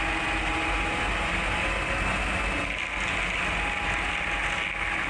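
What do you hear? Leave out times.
Excavator and concrete mixer trucks running together: a steady mechanical din of engines and hydraulics.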